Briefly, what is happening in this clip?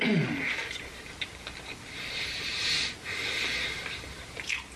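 A person eating fried food.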